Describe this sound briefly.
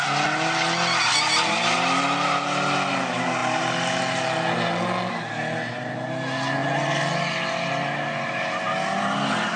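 Drift cars sliding through a cone course: engines revving up and down and tyres squealing.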